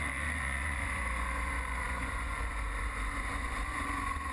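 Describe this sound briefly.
BMW R1200S's boxer-twin engine running hard on track, heard from the rider's seat, its pitch rising and falling several times as the throttle opens and closes through the corners, over a steady rushing noise.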